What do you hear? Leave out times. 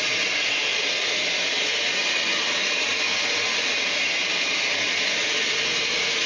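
Counter-rotating brush (CRB) carpet machine running steadily as it is pushed over pre-sprayed carpet, its motor and brushes giving a constant whirring hiss while agitating the pile.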